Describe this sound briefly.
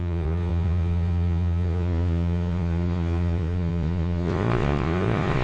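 Peugeot 207 R3 rally car engine heard from inside the cockpit: a steady note while the car waits at the stage start.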